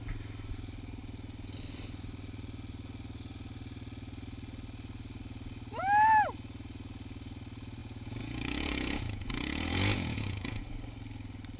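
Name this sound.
ATV engine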